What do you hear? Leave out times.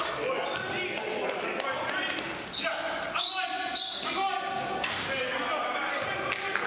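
Game sound of a basketball being dribbled and bouncing on a gym floor, with players' voices in a large, echoing gymnasium.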